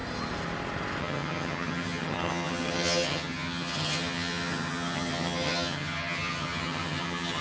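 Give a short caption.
Small dirt bike engines running and revving as the bikes ride around, pitch rising and falling with each acceleration.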